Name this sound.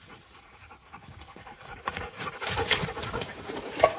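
dog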